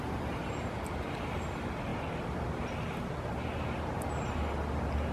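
Steady low rumble of distant road traffic, swelling slightly about four and a half seconds in.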